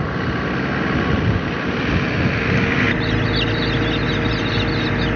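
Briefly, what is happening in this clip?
Four-wheel drive running along a dirt track: a steady engine hum under tyre and road noise.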